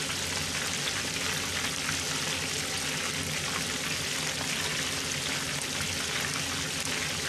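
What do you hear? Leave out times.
Breaded food deep-frying in hot oil: a steady, dense sizzle and crackle, with a steady low hum underneath.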